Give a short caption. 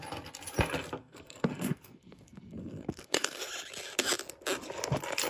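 Plastic shrink-wrap on a DVD case crinkling and tearing as it is pulled off, with irregular scrapes and clicks from handling.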